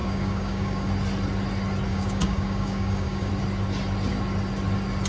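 A steady low machine hum, like a fan or appliance motor, with a couple of faint light clicks as fish is laid into the pan.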